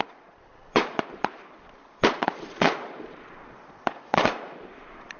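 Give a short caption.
Aerial fireworks going off.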